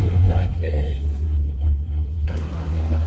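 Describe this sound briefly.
Steady low rumble and hum inside a moving gondola lift cabin, with voices talking over it.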